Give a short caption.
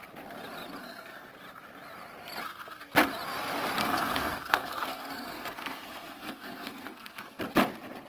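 Team Associated SC10 short course RC truck driving on a dirt track, its brushed Kyosho Le Mans 240ST electric motor whining up and down with the throttle. Three sharp thumps from the truck landing hard.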